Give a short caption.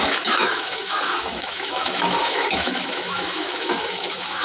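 Flat spatula scraping and clicking against a metal kadai as fish pieces in a thick mustard-poppy seed gravy are turned, over a low steady sizzle of the curry simmering on turned-down gas.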